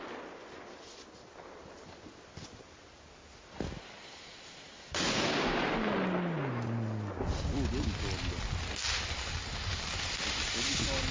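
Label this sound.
firecracker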